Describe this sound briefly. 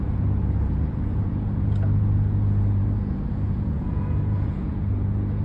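Steady low electrical hum.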